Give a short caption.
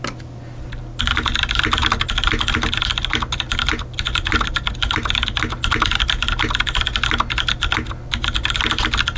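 Continuous fast typing on a mechanical keyboard with lubed Ergo Clear tactile switches on an aluminium plate in a UTD 360c case, with GMK keycaps.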